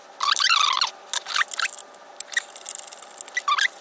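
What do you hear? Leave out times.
Short squeaks and light clicks from hand tools and small parts being worked while wiring a fuse box.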